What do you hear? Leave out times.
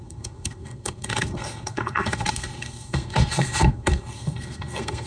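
Pages of a K-pop album photobook being turned by hand.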